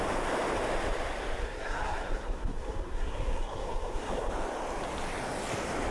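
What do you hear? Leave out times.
Ocean surf breaking and washing up the beach in a steady rush, with wind buffeting the microphone in a low rumble.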